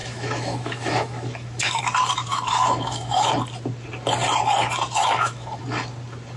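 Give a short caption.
Close-miked chewing of powdery ice.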